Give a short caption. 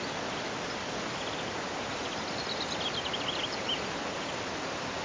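Waterfall pouring steadily.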